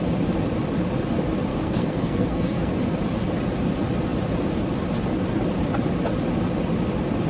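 Steady low hum and hiss of room noise, like a running fan, with faint light ticks scattered through it from the sticker pieces being handled and pressed onto the wall.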